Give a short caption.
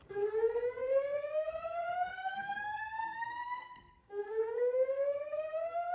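Fire alarm voice-evacuation speakers of a Notifier system (System Sensor speaker strobes) sounding the whoop evacuation tone.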